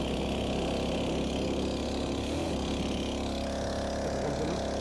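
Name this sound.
chainsaw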